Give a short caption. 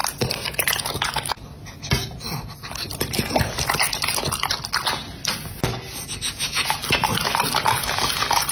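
Dog eating raw chicken breast, with wet chewing, biting and smacking sounds.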